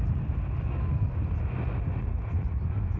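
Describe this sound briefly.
Four jet engines of a Boeing 707 freighter running as it rolls out on the runway after landing without its nose gear: a steady rushing noise, heaviest in the low end, with a faint falling whine now and then.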